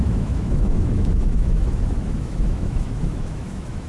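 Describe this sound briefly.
Heavy rain pouring steadily, with thunder.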